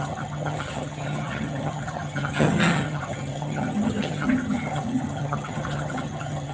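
Pot of stew simmering on a gas cooker, a low steady bubbling and hiss. A single short clatter comes about two and a half seconds in.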